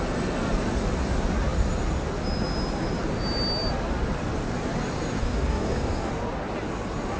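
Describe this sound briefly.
A large crowd of spectators chattering all around, a steady mix of many voices over a low rumble.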